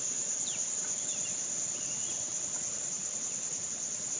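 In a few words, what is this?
insect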